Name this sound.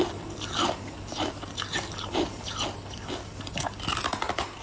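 ice eating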